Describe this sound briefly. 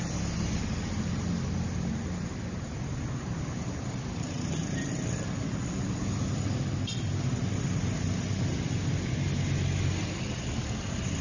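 Steady rumble of street traffic, cars and jeepneys passing.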